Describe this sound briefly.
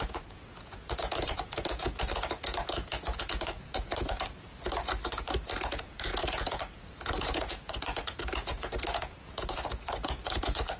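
Typing on a ROYCHE Disney Mickey Mouse retro membrane keyboard with round typewriter-style keycaps.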